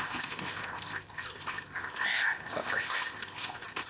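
Aquarium filter water trickling and splashing into the tank while the old filter cartridge is worked out by hand, over a steady low hum, with one brief louder splash-like burst about two seconds in.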